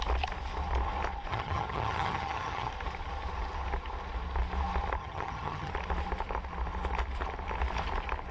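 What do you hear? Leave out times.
Mountain bike ridden fast down a dirt trail: tyres rumbling over the ground, with frequent knocks and rattles from bumps, under heavy wind buffeting on the microphone.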